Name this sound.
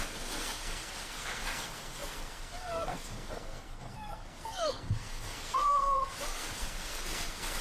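puppy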